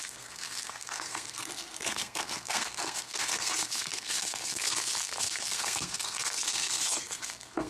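A mailing envelope being torn open and crinkled as a book is pulled out of it, a dense run of irregular crackling and rustling. Near the end the crinkling stops and there are two short knocks as the book is handled.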